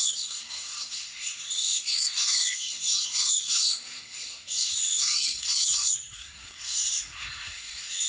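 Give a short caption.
A flock of lorikeets calling, a busy run of short, shrill screeches one after another with brief gaps.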